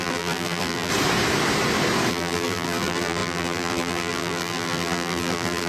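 Automatic cartoning machine running: a continuous, even machine noise with a faint steady hum through it.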